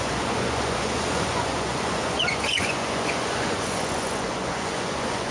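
Steady wind and sea-surf noise on an exposed seafront. About two seconds in, a brief cluster of sharp, high squeaks and clicks stands out.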